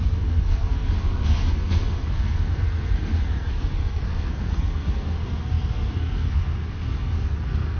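SRT GEA-class diesel-electric locomotives at the head of a freight train, running with a steady deep rumble. Two short clanks come about one and a half seconds in.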